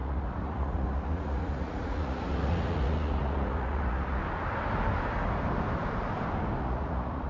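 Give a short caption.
Road traffic on a busy highway, cars passing in a steady stream.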